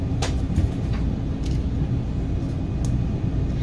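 Steady low hum of room noise with a few faint, short taps and rustles of cardstock die-cut pieces being handled on a craft mat.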